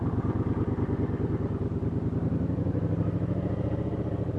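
Motorcycle engine running steadily at low revs as the bike rolls slowly past.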